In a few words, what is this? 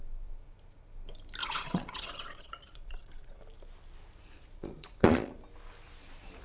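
liquid pouring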